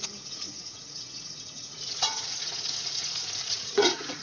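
Fish frying in oil in a steel kadai, a steady sizzle that grows louder from about halfway. The steel lid clanks against the pan twice, the second knock near the end the loudest.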